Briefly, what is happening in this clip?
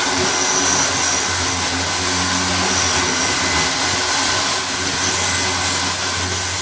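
Electric drill boring into a brick wall.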